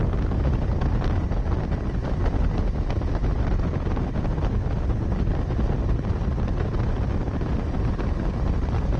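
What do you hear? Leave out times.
Steady wind rush buffeting the microphone of a motorcycle riding at speed, with the KTM 390 Adventure X's single-cylinder engine running beneath it.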